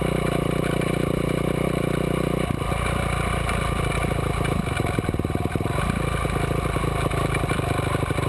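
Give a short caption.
Quad bike (ATV) engine running on the move.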